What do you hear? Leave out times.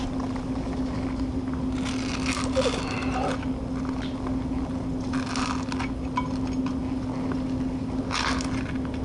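Scraper blade scraping and prying at a stuck piece of old vinyl plank against the subfloor.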